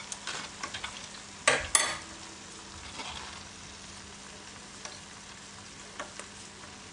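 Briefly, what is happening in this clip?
A metal spoon tapping and pressing the crisp breaded crust of freshly fried chicken in a wire-mesh fry basket.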